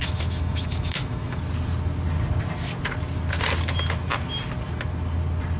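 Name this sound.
laptop bezel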